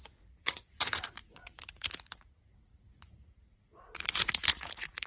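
Clear plastic packaging crinkling as it is handled, in two spells of rustling; the second, about four seconds in, is the louder.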